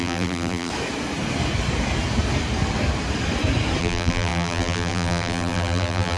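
Low, steady city rumble of distant traffic, with gusty wind noise buffeting the microphone.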